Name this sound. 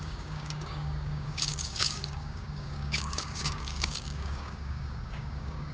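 fish handling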